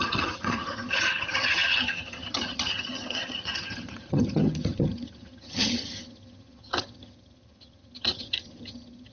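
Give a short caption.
Plastic rustling, scraping and light knocks as a KUOKEL full-face snorkel mask and its plastic wrapping are handled. The noise comes and goes irregularly.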